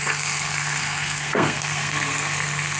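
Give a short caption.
Carrots cooking in ghee and milk in a pan, sizzling and bubbling steadily while a wooden spatula stirs them.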